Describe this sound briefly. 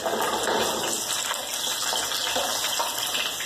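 Omelette eggs frying softly in a pan on a gas burner, a steady hiss with scattered small clicks and scrapes of the utensil stirring them in the pan.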